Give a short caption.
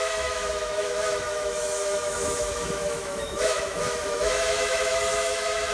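A train's chime whistle sounding several notes at once in a long blast.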